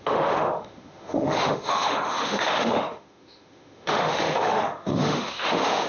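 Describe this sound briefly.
Unpacking plastic-bagged parts of a toddler toilet-trainer seat from a cardboard box: crinkling plastic and scraping, rustling cardboard.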